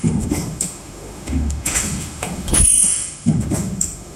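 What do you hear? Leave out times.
Automatic rotary-table ultrasonic plastic welding machine cycling on ABS caps.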